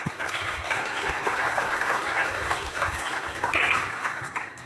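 Audience applauding. The clapping starts at once and dies away over about five seconds, with one sharp knock about four seconds in.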